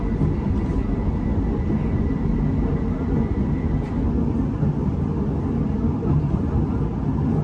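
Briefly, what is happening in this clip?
Light-rail tram running along its track, heard from inside the passenger cabin: a steady rumble of wheels and running gear.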